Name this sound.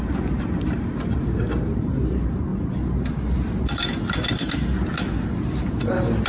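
hex key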